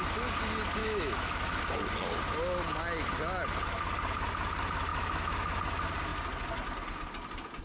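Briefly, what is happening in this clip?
Farm tractor's diesel engine running steadily as the tractor moves slowly along a dirt track.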